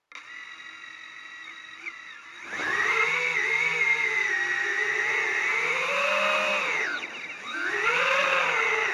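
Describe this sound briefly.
FPV drone's brushless motors and propellers: a faint steady whine while armed on the ground.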